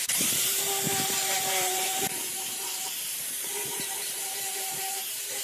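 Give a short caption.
A small electric grinder fitted with a sanding disc runs with a steady whine, sanding wood with a rough hiss.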